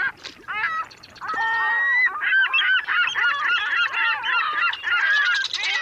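A flock of birds calling, with many honking calls overlapping one another and growing denser after the first second or so.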